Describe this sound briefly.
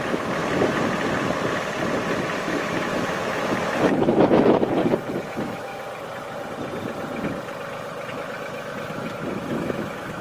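Kubota L3010 compact tractor's diesel engine running at a steady engine speed as the tractor moves about.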